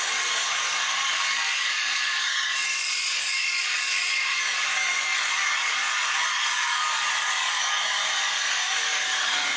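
Power saw cutting through the car's factory exhaust pipe, a loud, steady, unbroken cutting noise that starts abruptly and stops near the end.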